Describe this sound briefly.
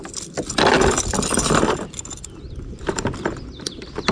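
Metal chain fish stringer jangling and clicking as it is handled and its wire snap clip is opened to take a bluegill.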